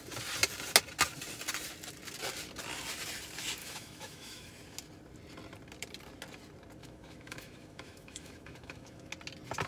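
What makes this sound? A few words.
takeout container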